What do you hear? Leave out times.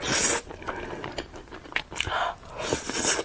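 A person eating saucy noodles close to the microphone.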